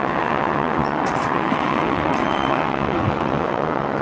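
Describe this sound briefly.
Steady rumble of a subway train approaching along elevated steel track toward the switches, blended with city traffic noise.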